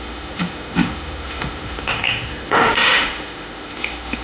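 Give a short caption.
Plastic camera body cap and lens rear cap being twisted off and set down on a table: a scattered series of small clicks and taps.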